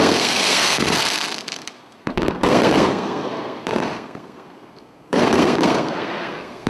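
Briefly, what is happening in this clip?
Consumer firework cake with 25 and 30 mm tubes firing shot after shot.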